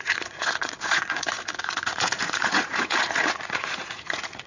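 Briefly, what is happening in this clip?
Foil trading card pack wrappers being torn open and crinkled by gloved hands: a near-continuous crackling rustle with a couple of brief pauses.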